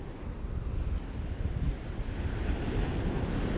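Small surf breaking and washing up a sand beach, with wind buffeting the microphone. The hiss of the wash swells about one and a half seconds in.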